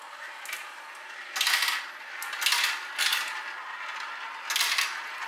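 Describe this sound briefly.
Glass marbles rolling and rattling along a plastic marble run and swirling round plastic spinner plates, with irregular sharp clacks as marbles drop onto and knock against the track pieces.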